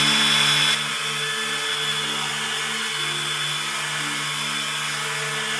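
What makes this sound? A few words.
power tool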